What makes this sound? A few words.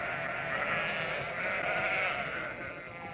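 sheep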